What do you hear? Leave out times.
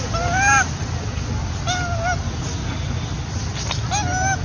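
Baby long-tailed macaque crying.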